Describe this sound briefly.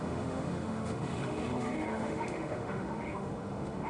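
Steady outdoor traffic rumble from passing vehicles, with faint voices talking in the background.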